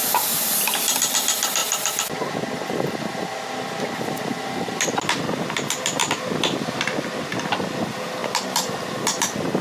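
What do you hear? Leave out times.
Wooden chair parts knocking and clicking as joints are fitted together, over a steady workshop machine hum.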